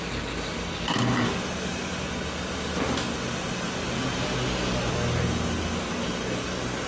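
Steady low machine hum, with a short clatter of something handled about a second in and a faint click near three seconds.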